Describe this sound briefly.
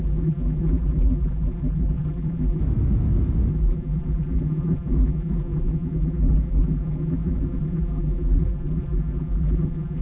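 Cabin noise of a Boeing 737-800 on final approach: a steady low rumble of the CFM56 engines and airflow, with faint steady whining tones above it.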